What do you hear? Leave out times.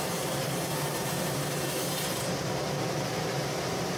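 Table saw running steadily while ripping a walnut board into thin strips.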